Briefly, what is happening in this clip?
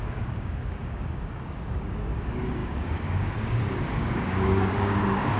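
City street traffic: cars and other vehicles running and passing, with steady engine and tyre noise.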